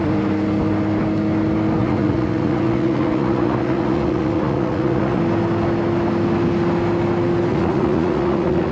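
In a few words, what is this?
motorcycle engine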